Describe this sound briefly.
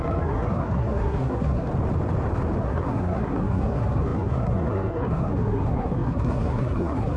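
Motorbike riding at steady speed: wind rushing over the action camera's microphone, mixed with the bike's engine and road noise, a steady loud rumble.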